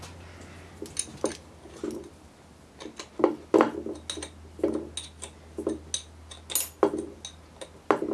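Steel ring spanner clinking and knocking against the clutch hub nut of a Sanden scroll AC compressor, in a run of quick irregular metallic strikes starting about a second in, over a steady low hum.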